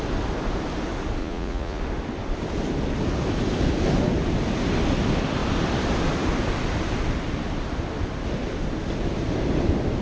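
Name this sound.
ocean waves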